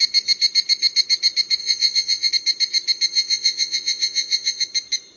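Higurashi, the evening cicada (Tanna japonensis), calling: a fast, even series of clear ringing pulses, about eight a second, that stops abruptly about five seconds in, leaving only a faint steady ringing.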